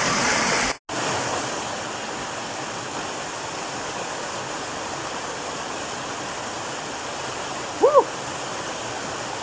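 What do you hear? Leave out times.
Small rocky stream spilling over low ledges in little cascades, a steady rush of water.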